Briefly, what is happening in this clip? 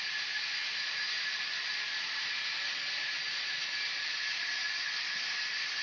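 Vertical log band saw cutting lengthwise through a log as it is fed along the table. It makes a loud, steady high hiss with a constant high-pitched tone running through it.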